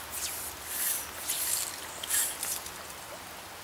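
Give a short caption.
Fly rod and floating fly line swishing through the air in repeated casts: a string of short, hissy swishes, often in quick pairs, over the steady rush of the river.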